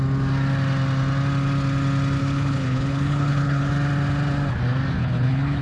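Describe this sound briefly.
1975 Arctic Cat Panther 440 snowmobile's two-stroke twin engine running at a steady throttle while pushing through deep snow.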